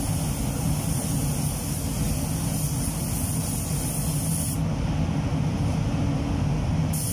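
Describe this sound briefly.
Compressed-air gravity-feed spray gun hissing steadily as it sprays clear coat onto a car panel, over a steady low rumble.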